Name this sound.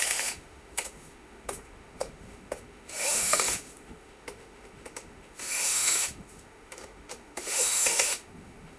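cordless drill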